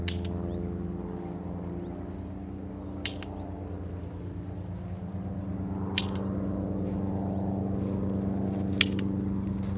The Dungeness Sound Mirrors were built in the 1920s to listen for enemy aircraft approaching across the English Channel. They were never so effective - the plane being in sight before it could be accurately located - and were quickly superseded by the invention of radar. Today they are inaccessible inside the Dungneness Nature Reserve, but in 2003 it was possible to walk up to them. This recording is the sound of stones being clicked by my friend Dana as she walks slowly along the 60meter length of this vast concrete listening wall. The clicks echo from its hard surface. Propeller planes from nearby Lydd airport and building work from nearby houses are the sonic backdrop.